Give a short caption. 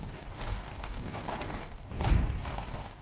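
Clear plastic packing wrap crinkling and crackling as it is pulled and torn off a boom stand's tubes, with many small clicks and rustles.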